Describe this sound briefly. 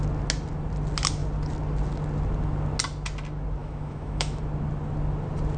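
Flush cutters snipping support struts off a cured resin 3D print.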